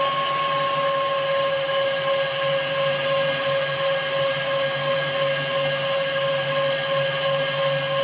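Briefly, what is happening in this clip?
Metal lathe spindle motor starting up after a couple of clicks.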